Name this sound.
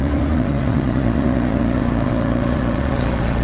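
truck exhaust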